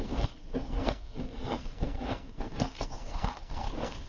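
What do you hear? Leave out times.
Freezer frost ice being bitten and chewed.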